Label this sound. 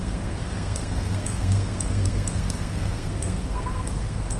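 computer mouse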